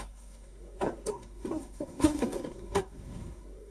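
Rustling and crinkling of a packet of bay leaves being handled, a string of short crackles and clicks that is busiest about two seconds in, with a soft low thump a little after three seconds.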